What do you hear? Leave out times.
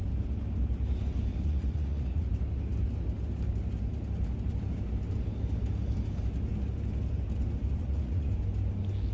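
Steady low rumble of an intercity bus driving along, its engine and tyre noise heard from inside the cabin.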